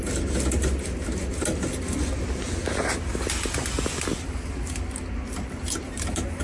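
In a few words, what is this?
metal sleeve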